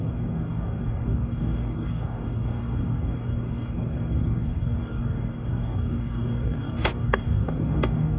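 Grass-cutting machine engine running steadily as an even low drone. A few sharp clicks and taps come near the end.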